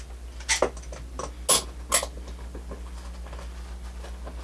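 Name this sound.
wood handling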